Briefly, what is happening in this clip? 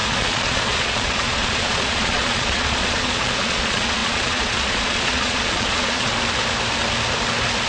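Steady hiss with a constant low hum underneath, unchanging in level throughout.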